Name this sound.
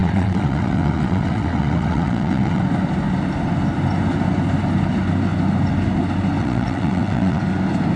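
combine harvester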